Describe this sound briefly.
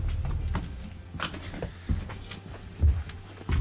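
Footsteps and small knocks of the camera being carried, irregular and spaced out, over a low rumble.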